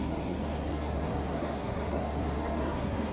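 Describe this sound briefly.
Tractor-driven Diamond thresher running steadily under a New Holland Ghazi tractor's diesel engine, a dense mechanical drone while taramira plants are fed into it for threshing.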